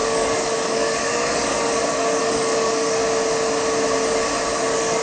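A machine running with a steady whir and one constant hum.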